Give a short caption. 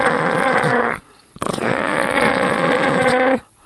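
Small dog growling in a run of about six drawn-out, tonal growls with short pauses between them.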